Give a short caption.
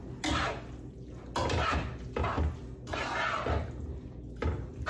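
Kitchen tongs clacking against a skillet as sauce-coated fettuccine is tossed, with the wet noodles squishing between the strokes.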